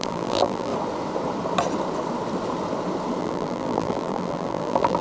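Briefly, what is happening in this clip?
Stream water flowing steadily, with several short sharp clicks scattered through.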